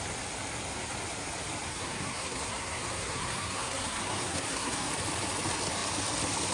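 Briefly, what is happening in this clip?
Water from a backyard pond waterfall cascading over rocks into the pond.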